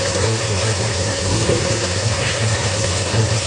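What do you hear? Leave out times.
Steady low hum with hiss from a cooktop running under a pan of curry, with a few faint ticks.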